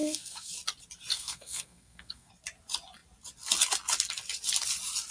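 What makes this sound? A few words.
foil wrapper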